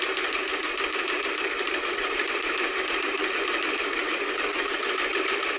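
Rapid, even mechanical clattering, many clicks a second, thin-sounding with almost no bass, running steadily without a break.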